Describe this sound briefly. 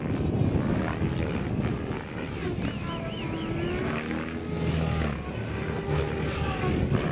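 Several electric RC helicopters flying aerobatics together. Their rotors and motors give off a dense whine whose pitches glide up and down and cross one another.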